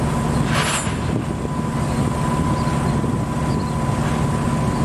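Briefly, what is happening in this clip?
Heavy diesel engine of a railway crane idling steadily.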